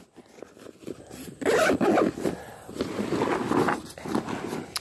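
The zipper of a 5.11 Rapid Duffel Sierra duffel bag being pulled shut in a few strokes, the longest about two seconds in.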